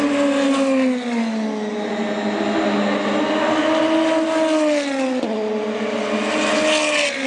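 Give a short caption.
DTM touring cars' 2.0-litre turbocharged four-cylinder engines. First a steady drone at one pitch as the cars run down the pit lane.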